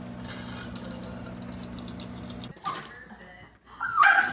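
A steady low hum with a faint trickle from a running kitchen tap, then, after a cut, a Yorkshire terrier's high-pitched yelps and whines, the loudest part.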